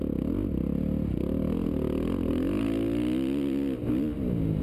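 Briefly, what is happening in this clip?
Honda CRF450R's single-cylinder four-stroke engine being ridden hard on a dirt motocross track, revving up and down over and over.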